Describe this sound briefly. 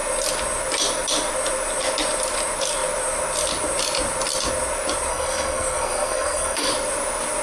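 Irregular sharp metallic clicks and clinks, some single and some in short runs, as a ratcheting wrench and the steel mold and claw parts are handled on a desktop injection molding machine. A steady faint hum runs underneath.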